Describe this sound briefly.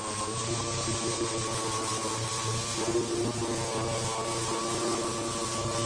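Pneumatic random-orbital (DA) sander running steadily against a painted trunk lid: a continuous air-motor whine over a hiss of exhaust air, its pitch wavering slightly as it is pressed into the panel. It is sanding off the glossy paint coat down to the primer.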